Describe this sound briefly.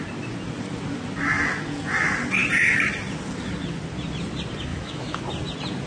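Marker squeaking against a whiteboard as circles are drawn.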